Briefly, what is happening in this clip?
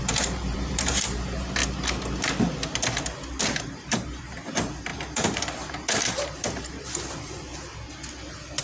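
Irregular clicks and ticks of a screwdriver working the screws and a connector out inside an opened Kyocera ECOSYS M6630 colour laser printer.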